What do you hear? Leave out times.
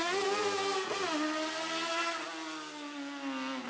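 Small hatchback slalom race car's engine revving hard.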